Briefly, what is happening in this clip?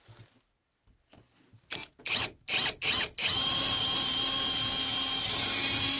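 Cordless drill boring a ventilation hole into wood. First scattered knocks and handling noises.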